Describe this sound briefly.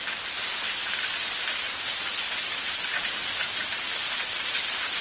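Hail mixed with heavy rain pelting pavement and lawn.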